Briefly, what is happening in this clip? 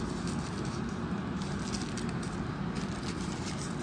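Folded paper units of a 3D origami model rustling and crinkling as they are handled and pushed into place.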